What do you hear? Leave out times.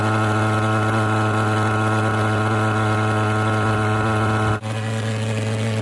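LongRay TS-35A thermal fogger's gasoline pulse-jet engine running, a very loud, steady buzzing drone as it puts out fog.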